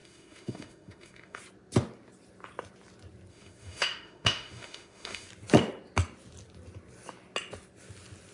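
Scattered knocks and clicks from dough being worked with a wooden rolling pin on a counter, the loudest about one and a half seconds in and about five and a half seconds in.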